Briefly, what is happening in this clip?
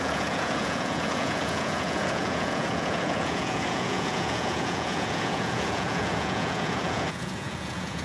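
Dasmesh 912 combine harvester on a John Deere tractor running steadily while it cuts and threshes rice, its engine and threshing machinery making a dense, even mechanical noise.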